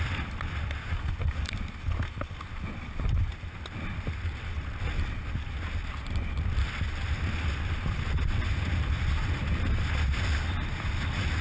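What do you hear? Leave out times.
Mountain bike ridden fast down a dirt trail, heard from the rider's helmet camera: wind buffeting the microphone and tyres rumbling over the dirt, with sharp rattles and knocks as the bike hits bumps.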